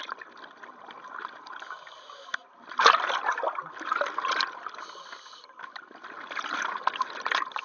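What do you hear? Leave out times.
Scuba diver breathing through an open-circuit regulator underwater.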